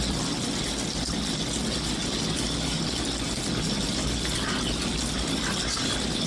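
Marinated galbi and kimchi sizzling on an electric grill: a steady hiss, with a few faint clicks.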